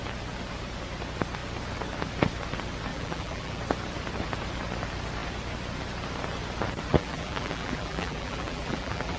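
Old optical film soundtrack noise: a steady hiss with a low hum under it and irregular crackles and pops, two of them sharper about two and six and a half seconds in.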